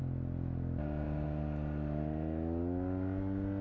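Yamaha maxi-scooter engine pulling under acceleration. Its note climbs steadily in pitch for a couple of seconds, then drops near the end as the throttle comes off.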